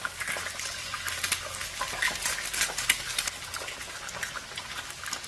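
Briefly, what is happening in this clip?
Whole eggs frying in hot green onion oil in a skillet alongside sliced bitter melon, a steady sizzle with frequent sharp crackles of spattering oil.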